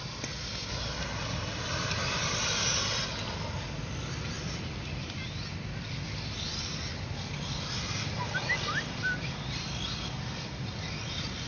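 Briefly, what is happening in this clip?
Two brushless-motor RC cars, an HSP and a Kyosho DBX, racing.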